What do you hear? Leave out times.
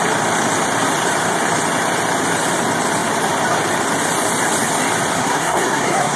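Fire engines running at a fire scene.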